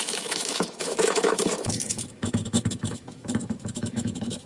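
Paper banknotes rustling as they are handled and counted. About two seconds in, this gives way to a pen scratching on paper as figures are written on a budget sheet.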